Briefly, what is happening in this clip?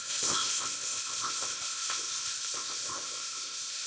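Chopped onion, garlic and green chilli sizzling in hot oil in an aluminium pressure cooker as they are sautéed over a high flame, with a spatula scraping and knocking against the pot while stirring.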